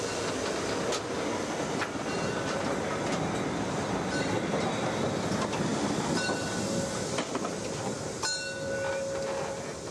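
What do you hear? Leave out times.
A train rolling past on the track, its wheels clicking over the rail joints.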